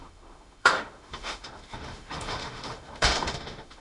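Kitchenware being handled at a stove: three sharp clatters, at the start, about a second in and near the end, with a quicker ratcheting rattle between the last two.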